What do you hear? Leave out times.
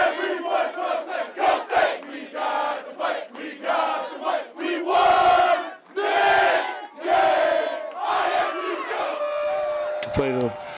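A team of football players shouting and chanting together in a victory celebration, in loud repeated bursts of many voices at once.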